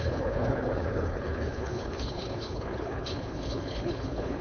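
Semi truck cab interior: steady low engine and road rumble with light rattles and small clicks.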